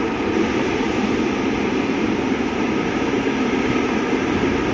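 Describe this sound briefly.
Boeing 777-300ER's GE90 turbofan engines running at taxi idle, a steady jet noise with faint steady whining tones above it.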